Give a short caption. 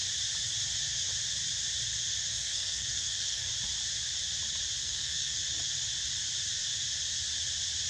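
Steady chorus of forest insects, several high buzzing pitches held without a break, over a low rumble.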